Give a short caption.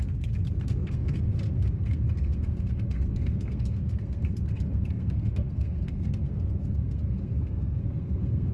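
Cabin noise of a Boeing 787-9 rolling along the runway after touchdown.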